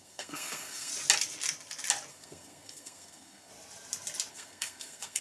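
Plastic sticker packet crinkling and rustling as it is handled. Then a few small, sharp snips and clicks as scissors cut it open.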